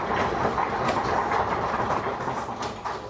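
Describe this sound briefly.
Audience applauding.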